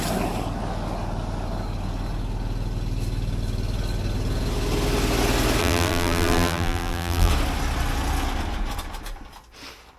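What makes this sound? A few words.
sewer jetter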